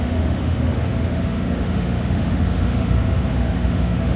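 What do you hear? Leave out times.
Steady low engine hum.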